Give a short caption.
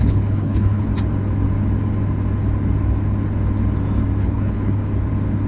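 Steady low hum throughout, with a few faint clicks.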